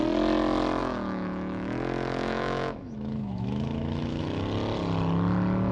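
Formula Offroad buggy's engine revving hard on a steep gravel hill climb, its pitch rising and falling with the throttle over a hiss of spraying gravel. The sound breaks off sharply about three seconds in, then the revs climb again.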